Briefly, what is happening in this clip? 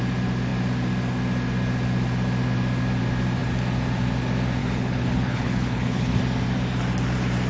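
Boat engine running at a steady low drone.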